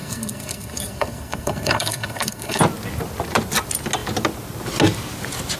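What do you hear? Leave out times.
Scattered small metallic clicks and jangles as a car door handle is worked.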